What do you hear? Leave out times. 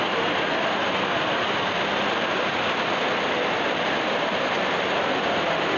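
Steady, even rattling rumble of Hornby O gauge tinplate model trains running on tinplate track, blended with the general hubbub of a busy exhibition hall.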